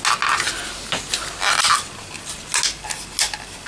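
Stampin' Up Tailored Tag hand punch working through white cardstock: several short, sharp clicks spread over a few seconds, with quiet handling between them.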